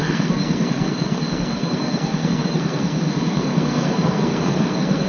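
Steady low background rumble with a faint thin high tone, without distinct clicks or knocks.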